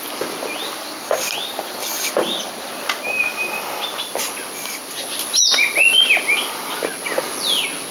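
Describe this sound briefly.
Several birds chirping and calling in short curved whistled notes.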